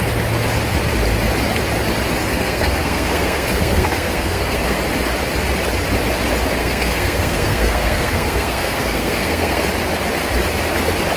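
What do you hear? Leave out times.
Fast, shallow river riffle rushing steadily, with the current breaking around a wader's legs.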